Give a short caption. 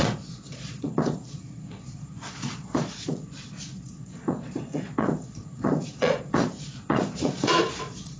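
Irregular soft knocks and taps as raw chicken pieces are handled and pressed into flour on a plate, with occasional sharper clinks against the plate.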